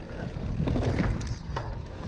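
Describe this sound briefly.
Mountain bike riding a dirt singletrack: tyres rolling over the trail and the bike rattling over bumps, a steady low rumble with occasional sharper knocks.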